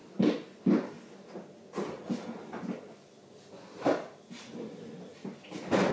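Scattered knocks and bangs of kitchen doors being opened and shut, five or so, the loudest about five and a half seconds in.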